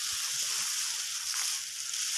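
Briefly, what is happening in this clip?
Grass blades brushing and rustling against the phone as it is pushed low through a grassy field, over a steady high hiss.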